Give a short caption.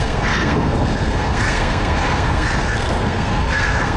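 Steady wind rushing over the microphone of a camera on a road bicycle ridden at speed.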